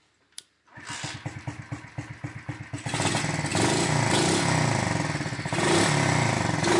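KC pit bike's single-cylinder engine kick-started: after a click, it catches about a second in with a quick, even popping idle, then is revved up and down several times.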